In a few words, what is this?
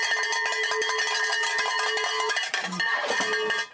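cowbell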